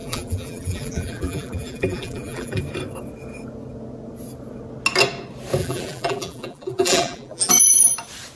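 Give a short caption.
Wrench and steel fittings clinking and knocking while the pressure gauge is loosened from an air compressor's pressure switch manifold: scattered sharp taps and clicks.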